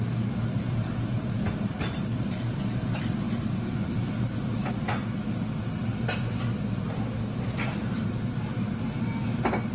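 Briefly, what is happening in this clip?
Diced ham and mixed vegetables sizzling in oil in a nonstick frying pan as a silicone spatula stirs them.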